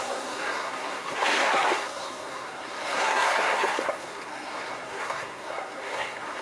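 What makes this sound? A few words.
water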